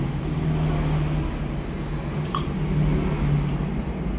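Close-miked chewing of boiled chicken: soft, wet mouth sounds with a few faint clicks, over a steady low hum.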